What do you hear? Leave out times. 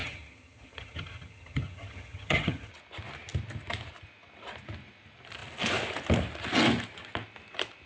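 A cardboard shipping box being worked open by hand: irregular knocks and thumps of the box on a hard floor, with short scrapes and tearing of packing tape.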